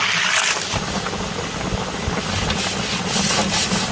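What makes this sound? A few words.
pouring water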